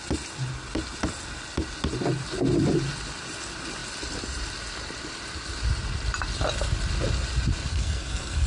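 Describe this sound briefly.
Food sizzling in a pan over an open wood fire, a steady hiss.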